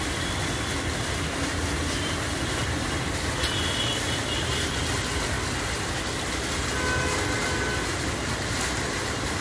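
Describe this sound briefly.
Foam-jet fountain nozzles spraying aerated water columns that splash back into a small pool: a constant rushing, splashing noise with a deep rumble underneath.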